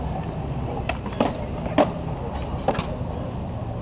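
Wheels rolling on skatepark concrete, with several sharp knocks and clacks from riding, the loudest about two seconds in.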